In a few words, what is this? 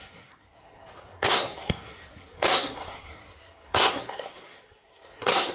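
pistol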